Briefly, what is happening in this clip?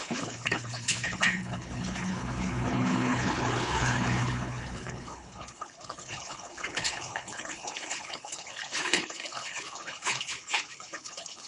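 A ladle stirring curry in an aluminium pot: scattered clinks and scrapes against the pot with liquid sloshing.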